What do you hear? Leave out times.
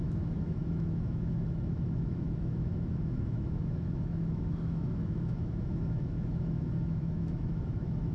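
Steady, loud cabin noise of a Boeing 777-200ER airliner: a low jet-engine and airflow rumble with an even droning hum that holds unchanged throughout.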